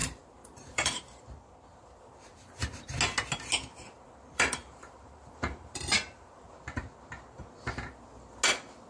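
Kitchen knife cutting a lemon on a ceramic plate: scattered sharp clinks and taps of the blade against the plate, the loudest one near the end.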